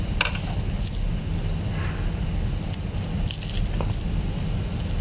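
A few light, sharp plastic clicks and taps as a pry tool works at the air-vent housing of a Mercedes W213 E-Class dashboard vent panel. Under them runs a steady low hum with a faint high whine.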